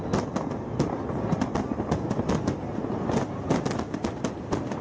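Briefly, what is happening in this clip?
Aerial fireworks shells bursting in quick succession, a steady string of sharp bangs.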